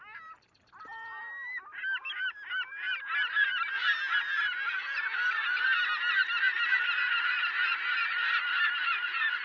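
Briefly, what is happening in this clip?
A flock of birds calling.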